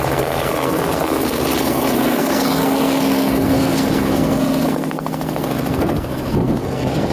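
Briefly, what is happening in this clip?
Robinson R44 helicopter running close by.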